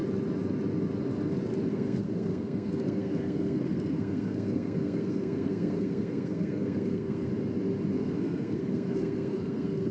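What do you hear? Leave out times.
Cabin noise of a Boeing 737-300 on its landing approach, heard from a window seat beside its CFM56-3 engine: a steady rush of engine and airflow noise with a constant hum, unchanging throughout.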